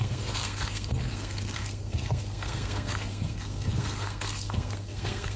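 A gloved hand mixing mashed boiled potatoes with chopped onion in a bowl: soft, irregular squishes and pats. A low steady hum runs underneath.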